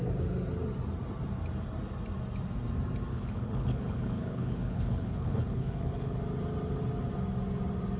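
Ford Mustang cruising at road speed, heard from inside the cabin: a steady low drone of engine and road noise.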